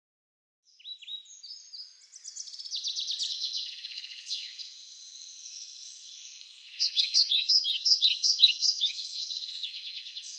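Songbirds chirping and trilling, a mix of short sweeping notes and rapid trills, growing loudest with a run of quick bright notes about six and a half seconds in.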